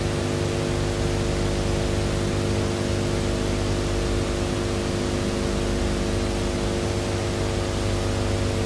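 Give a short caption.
Steady electrical hum with a constant hiss underneath: noise from the transfer of a silent film, with no other sound.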